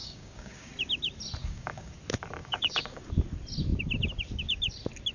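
Ducklings peeping: short high peeps in quick runs of two or three, scattered throughout, with a few low knocks and bumps among them.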